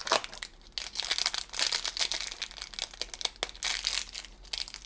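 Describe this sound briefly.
Crinkly plastic blind bag being handled and torn open by hand.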